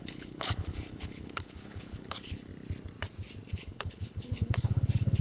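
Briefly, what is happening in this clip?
Stone pestle grinding spice paste in a clay mortar (ulekan and cobek), a run of scraping strokes and light clicks.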